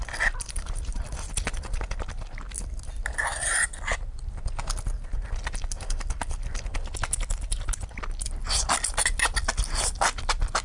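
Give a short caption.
Close-miked eating sounds: wet chewing and slurping of enoki mushrooms in spicy chili sauce, with light fork clinks.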